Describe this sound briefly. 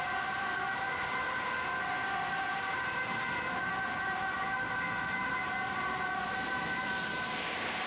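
Ambulance two-tone siren, alternating steadily between a high and a low note.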